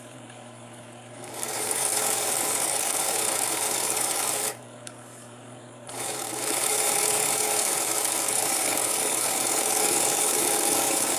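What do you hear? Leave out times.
Industrial zig-zag sewing machine (Singer 20U type) running at speed, stitching a satin-stitch appliqué edge.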